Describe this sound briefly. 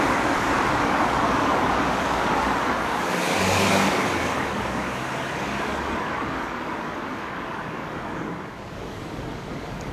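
Road traffic passing.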